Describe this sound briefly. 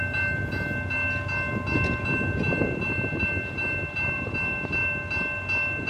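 Railway work train with an electromagnet crane, reclaiming scrap iron along the track: a steady high-pitched whine made of several tones runs throughout, over a low rumble and faint regular ticking.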